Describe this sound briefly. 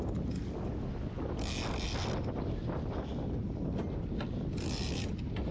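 Heavy wind buffeting on the microphone over sea wash.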